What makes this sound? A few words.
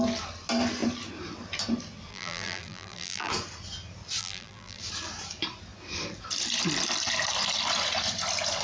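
water pouring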